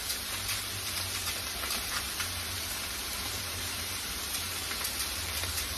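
Cabbage frying in bacon fat in a large pot, a soft steady sizzle, with a few crisp snaps as pieces of cabbage are broken off by hand over the pot, the sharpest one near the end. A low steady hum runs underneath.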